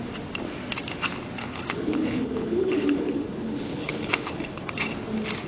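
Light, scattered metallic clicks of a T-handle hex key turning small screws into a metal gun body, the screws run down only until they seat, not tightened. A faint low murmur sits behind it in the middle.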